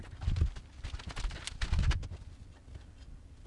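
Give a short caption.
Irregular knocks, thumps and clatter of building work as wood-fibre insulation boards are fitted to timber wall framing. The sounds come in quick clusters separated by quieter gaps.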